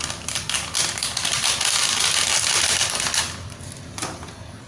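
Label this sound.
whisk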